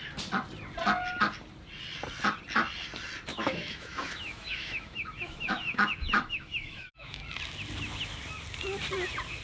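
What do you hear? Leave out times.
Chickens clucking continuously, many short calls overlapping.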